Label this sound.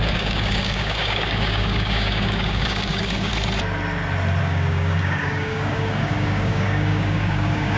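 tractor engine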